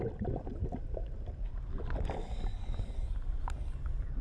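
Seawater sloshing and splashing against a waterproof action-camera housing as it bobs at the surface. The splashing is busiest right at the start, as the camera comes up from a brief dip under the water, then settles into a steady wash of small waves.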